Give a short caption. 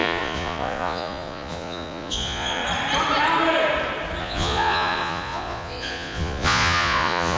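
Handball game in an echoing sports hall: players and spectators shouting, with the ball bouncing on the court floor.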